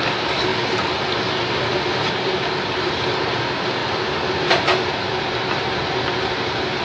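Wooden spatula stirring rice in a pan of liquid over a steady background hum and hiss, with two short knocks of the spatula against the pan about four and a half seconds in.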